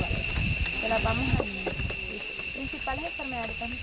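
Indistinct voices of people talking, over a steady high-pitched whine.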